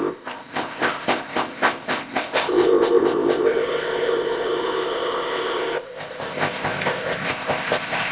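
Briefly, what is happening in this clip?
Ohio Power & Light No. 3, a 0-6-0 steam switcher, working a passenger train past: steam hiss and exhaust chuffs that quicken.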